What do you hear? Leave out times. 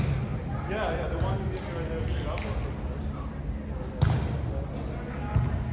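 Volleyballs being struck by hands in play: about five sharp smacks at irregular intervals, echoing in a large hall, over voices.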